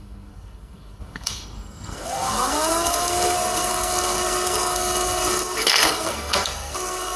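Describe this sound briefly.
Light clicks of a brass case being handled on a metal tool.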